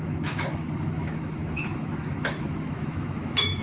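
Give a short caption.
Irregular clicks and light taps from hands working on a Hunter Pacific 'Aurora' ceiling fan's hub and light housing.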